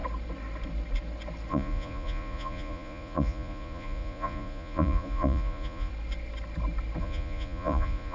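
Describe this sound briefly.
Water lapping and slapping against a plastic sit-on-top kayak hull in a light chop.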